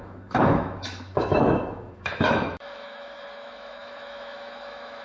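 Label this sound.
hacksaw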